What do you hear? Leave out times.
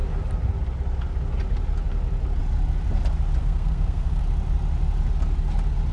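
Jeep Wrangler driving slowly over beach sand, heard from inside the cabin.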